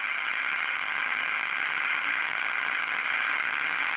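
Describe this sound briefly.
Steady rush of wind and road noise while riding a KTM Duke 125 motorcycle, with the hum of its single-cylinder engine faint beneath.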